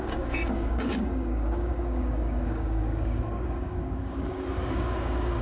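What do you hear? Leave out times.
Heavy diesel engines of an excavator and dump truck running steadily.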